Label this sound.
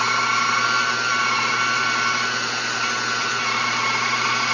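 bandsaw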